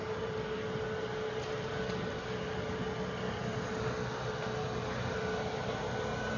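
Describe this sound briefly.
Ram ProMaster 3500 camper van engine running as the van drives slowly up to the curb and idles.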